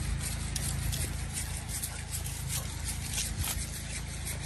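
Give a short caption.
Dry grass and fallen leaves crunching under paws and feet, a steady run of short crackles, over a low rumble of wind on the microphone.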